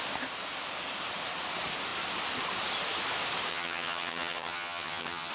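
Steady rush of falling water from a nearby waterfall, with a few soft footsteps on grass.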